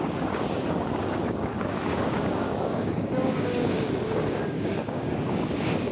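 Wind buffeting the microphone aboard a motor vessel at sea, over the steady low running of the vessel's engine and water washing past the hull.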